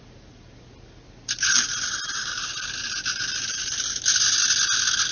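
SG90 micro servo's small motor and plastic gears whirring as the sweep sketch swings it back and forth, starting about a second in, with a brief dip about three seconds later as it reverses direction.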